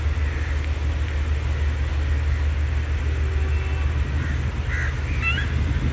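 Steady low rumble with crows cawing, a few calls about four and a half seconds in.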